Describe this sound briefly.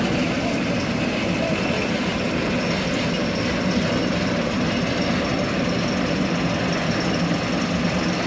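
Old circular sawmill running: the big saw blade and its drive machinery making a loud, steady mechanical drone.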